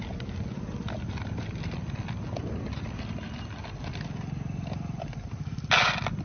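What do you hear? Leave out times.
Dogs eating dry kibble, crunching and chewing with their muzzles in plastic bowls, over a steady low background rumble.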